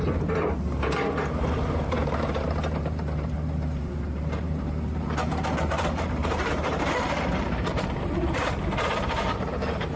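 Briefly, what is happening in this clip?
Kubota KX71-3 mini excavator's diesel engine running steadily as the boom and bucket are worked.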